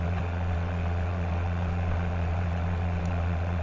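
Steady low hum with a faint hiss under it, the background noise floor of the recording.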